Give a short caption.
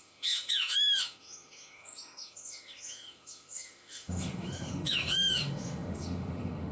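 Great kiskadee (bem-te-vi) calling.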